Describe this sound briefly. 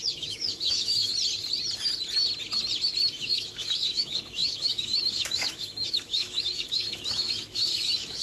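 A crowd of newly hatched chicks peeping continuously and densely, with scattered short clicks and a faint steady hum underneath.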